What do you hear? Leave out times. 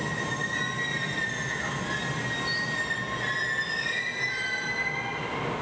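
Bombardier-built MBTA Red Line subway train arriving at a platform. The cars rumble past with a steady whine.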